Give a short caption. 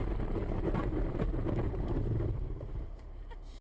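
Loud rumble of a car jolting over rough ground as it swerves off the road toward the curb, with repeated knocks and rattles.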